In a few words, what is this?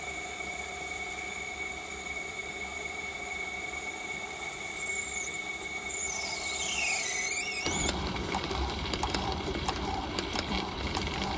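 lathe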